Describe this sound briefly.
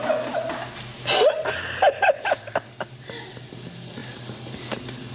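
People laughing and chuckling in short bursts, with a steady low hum underneath.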